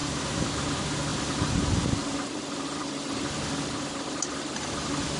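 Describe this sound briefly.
A steady low mechanical hum like an idling engine.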